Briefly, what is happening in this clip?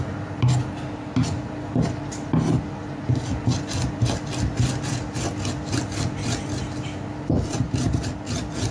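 Mezzaluna rocked back and forth through diced vegetables on a wooden cutting board: a continuous scraping and chopping of the blade on the wood, with sharper knocks every so often.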